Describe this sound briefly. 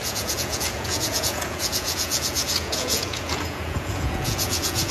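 Abrasive paper rubbed in quick back-and-forth strokes over the shoe linings of a Honda Activa's centrifugal clutch, cleaning the clutch shoes.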